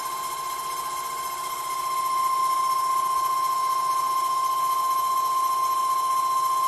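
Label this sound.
lathe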